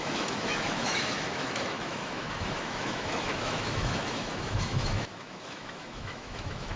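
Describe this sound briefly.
Earthquake shaking: a loud, continuous rumbling and rattling of buildings and their fittings.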